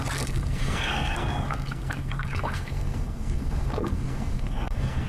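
A splash at the side of a kayak as a red drum is let go into the water, then water sloshing and trickling and a few light knocks on the plastic hull.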